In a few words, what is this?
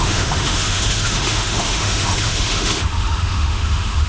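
water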